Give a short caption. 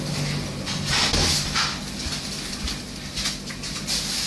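A child eating noodles with his fingers from a stainless steel bowl.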